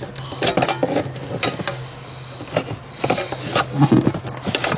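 Scattered plastic clicks and light knocks as a plastic pry tool works the last wiring-harness connector clip loose from a Honda Civic's engine control unit, with the ECU's metal case and harness knocking about.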